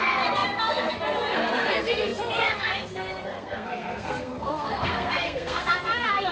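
Many overlapping voices of children and adults chattering at once, with no single speaker standing out.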